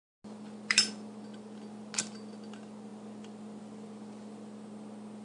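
Zippo lighter's metal lid clinking sharply, once a little over half a second in and again about two seconds in, with a few faint ticks after, over a steady low hum.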